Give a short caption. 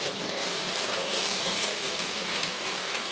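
N scale model train running on its track.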